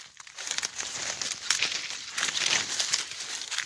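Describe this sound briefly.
Footsteps crunching through dry fallen leaves and twigs, with leafy branches rustling as they are pushed aside: a steady run of irregular crackles.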